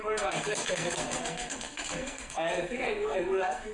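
People's voices in a small room, with a quick run of sharp clicks or taps in the first half.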